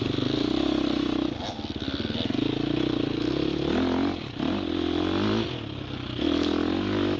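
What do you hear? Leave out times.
Dirt bike engine heard from on board at low trail speed, its revs rising and falling again and again as the throttle is worked, with scattered knocks from the bike clattering over the rough ground.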